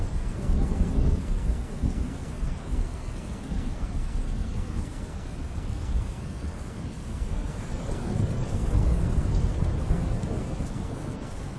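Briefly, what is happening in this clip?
Tropical cyclone wind and heavy rain: a steady rush of rain and wind through trees.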